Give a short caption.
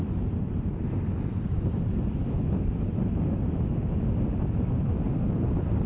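Steady wind rushing over a helmet-mounted camera microphone while riding a Honda Scoopy 110 scooter, with the scooter's engine and tyre noise blended underneath.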